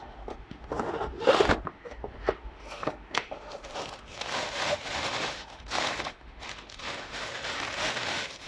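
Clear plastic bag crinkling and rustling as an airsoft pistol is unwrapped from it, with a few sharp clicks from handling the gun and its box.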